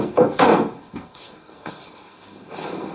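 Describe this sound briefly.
Solid pine boards being handled and set down on other pine pieces: a few wooden clunks.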